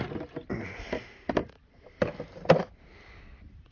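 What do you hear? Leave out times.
Handling noise: several sharp knocks and clacks.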